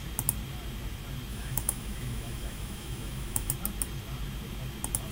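Computer mouse button clicking a handful of times, some clicks in quick pairs, as points are placed to trace an area outline in takeoff software. A faint steady low room hum lies underneath.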